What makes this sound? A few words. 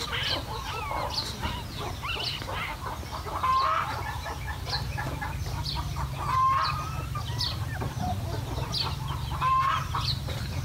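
chicken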